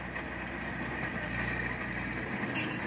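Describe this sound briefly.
Heavy diesel earthmoving machinery running steadily.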